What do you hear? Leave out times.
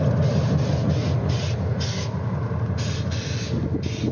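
Lifted 2001 Ford F-150 with long-tube headers and no catalytic converters or mufflers driving past, its open exhaust loud and rough.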